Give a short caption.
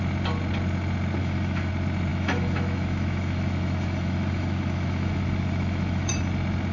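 Wacker Neuson 38Z3 mini excavator's diesel engine idling steadily.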